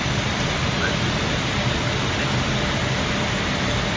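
Steady low rumble of an Airbus airliner's flight deck on final approach: an even rush of airflow, air conditioning and engine noise.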